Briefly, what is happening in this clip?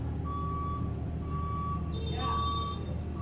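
JCB skid steer loader reversing.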